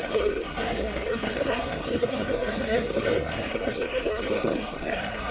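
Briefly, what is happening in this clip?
Helicopter in flight heard from inside the cabin: the steady, unbroken drone of its engine and rotor.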